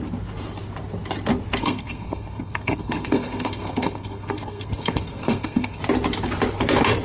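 Irregular light clicks and taps of hands handling plastic parts and connectors while a spare display circuit board is fitted into a Biasi combi boiler, coming more often near the end.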